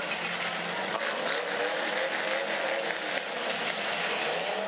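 Engines of several demolition derby cars running and revving together, their pitch rising and falling, over a steady wash of noise, with one sharp knock about three seconds in.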